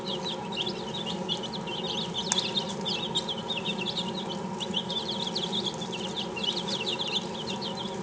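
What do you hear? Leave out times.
Six-day-old chicks peeping continuously, a dense run of short high chirps, over a steady low hum. A few sharp clicks stand out now and then.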